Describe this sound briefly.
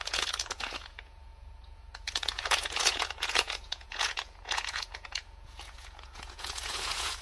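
Small plastic bag crinkling as it is handled, in three spells with short pauses between.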